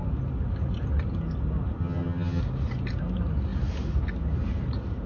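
Mouth sounds of people chewing a soft iced scone, with small wet clicks and smacks, over a steady low rumble.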